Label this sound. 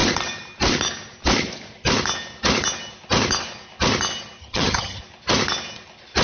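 rifle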